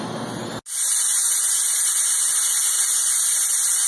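Pressure canner with a 5-pound weighted regulator on, steam leaking past the weight with a soft wheezing hiss; the sign that the pot is pressurized and boiling. After a sudden break about a second in, a much louder, steady, high hiss of steam.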